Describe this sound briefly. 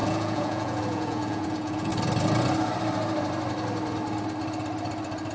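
1958 BMW R50's flat-twin engine running on the bench, freshly restored.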